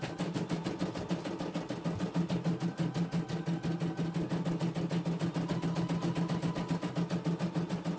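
CNY E900 computerized embroidery machine running a test stitch-out: a fast, even ticking of needle strokes over a steady motor hum.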